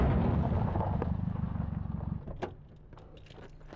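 A car running, with a sudden loud bang at the very start. The car noise dies away about two and a half seconds in, and a few sharp clicks and knocks follow as a car door opens.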